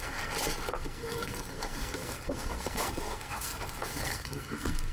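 Cardboard trading-card box and cards handled close to the microphone: scattered taps, scrapes and rustles.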